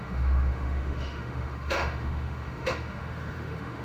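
Handling noise: a low rumble from a hand-held phone and a cardboard game box being moved close to the microphone, with two short scuffs about two and three seconds in.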